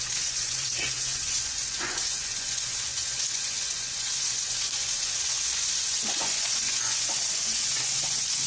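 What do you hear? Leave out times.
Chopped onions sizzling steadily in hot oil in a nonstick kadhai, the sizzle starting as they are tipped in. A plastic spatula stirs them, with a few short scrapes against the pan.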